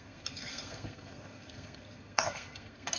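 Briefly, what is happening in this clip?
A metal spoon stirring chicken in thick masala gravy in a steel kadhai, scraping and knocking sharply against the pan a few times.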